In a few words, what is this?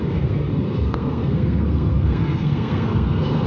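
motorcycle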